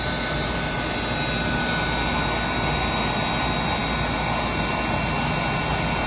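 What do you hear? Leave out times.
Electric heat gun running.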